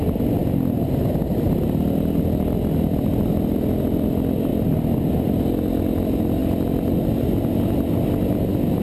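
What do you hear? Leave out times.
Dirt bike engine running at a steady cruise, its note wavering slightly with the throttle, heard from the rider's helmet camera over a dense rush of wind and riding noise.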